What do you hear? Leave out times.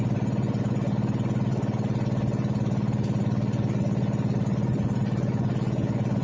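Motorized outrigger banca's engine running steadily, a constant low drone that holds the same pitch and level throughout.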